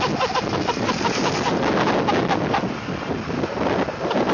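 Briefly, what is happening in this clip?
Kubota riding lawn mower running hard as its blades chew through brush, with a dense clatter of sharp snaps over a steady roar. Wind buffets the microphone.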